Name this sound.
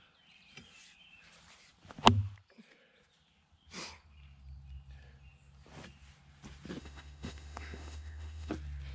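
axe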